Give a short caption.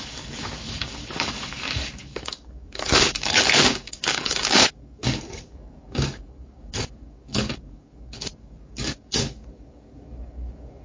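Cellophane bags around a plastic model kit's runners being handled and torn open, with a dense crinkling and tearing.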